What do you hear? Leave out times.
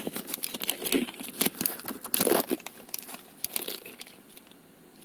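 Irregular crinkling, crackling and tearing of tape with close handling noise as beige tape is pulled off the roll and wrapped around a small camcorder.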